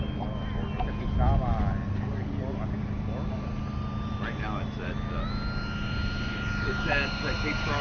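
Electric motor and propeller of a small RC warbird (BlitzRC 1100 mm Spitfire Mk24, 3S battery) at near full throttle: a thin, very quiet steady whine that steps up in pitch a little past halfway through as the plane comes in on a low pass. A low rumble of wind on the microphone runs underneath.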